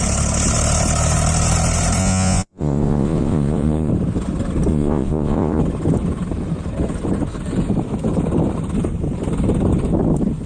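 Tractor diesel engine labouring steadily under load while pulling a heavily loaded sand trolley. It cuts out for an instant about two and a half seconds in, then a tractor engine continues more distantly and unevenly under a rough rushing noise.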